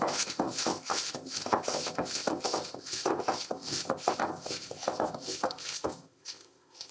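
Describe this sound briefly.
Heavy stone roller pounding dried red chillies on a flat stone grinding slab (ammi).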